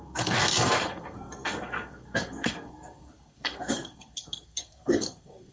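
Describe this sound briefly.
Irregular clicks, taps and knocks of a solar floodlight's metal mounting bracket and small parts being handled and fitted together by hand.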